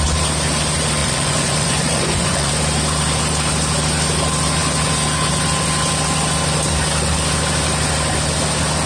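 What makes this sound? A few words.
sugarcane mill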